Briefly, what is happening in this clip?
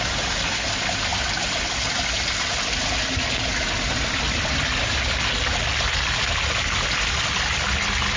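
Small waterfall pouring off a mossy rock ledge and splashing steadily into a pool below.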